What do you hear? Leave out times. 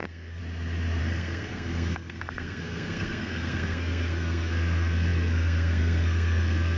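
Seaplane's turboprop engines heard from inside the cabin in cruise.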